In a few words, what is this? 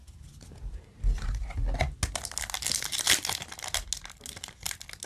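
foil wrapper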